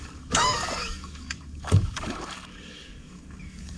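Sounds of a small fishing boat on the water: a short noisy burst about half a second in, then a sharp knock on the hull about two seconds in, over a low steady rumble.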